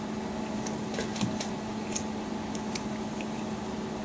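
A few faint, scattered light clicks and taps as a plastic cordless-phone handset is handled and set down on a table, over a steady low background hum.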